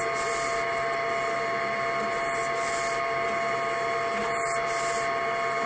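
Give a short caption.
An electric motor whines steadily at a few fixed pitches.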